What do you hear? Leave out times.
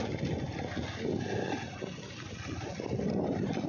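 Motorcycle engine running while riding, mixed with wind rumbling on the microphone.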